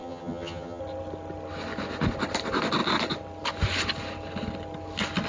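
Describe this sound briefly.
Hands handling and opening a cardboard shipping box: scattered taps, knocks and scrapes on the cardboard.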